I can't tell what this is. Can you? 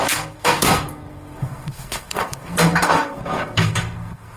Opening and closing the engine compartment lid.